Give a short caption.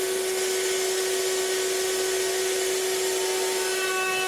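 CNC milling machine's spindle driving an end mill through a wooden banjo neck blank on a roughing pass: a loud, steady high whine over the hiss of the cutter chewing wood.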